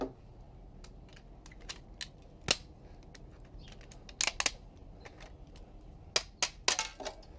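Parts being pried and snapped off a CRT TV's deflection yoke: a series of sharp clicks and snaps, the loudest a little under three seconds in and several more close together near the end.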